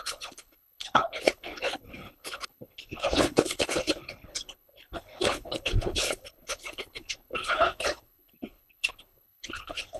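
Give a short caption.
Close-up chewing of soup dumplings.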